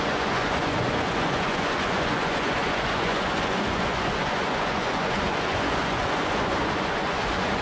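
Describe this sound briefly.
Lake Superior waves washing against a rocky shoreline in a steady surf wash that swells and eases gently, with wind blowing.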